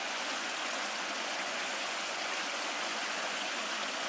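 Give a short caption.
Shallow stream running over rocks in a small white-water rapid.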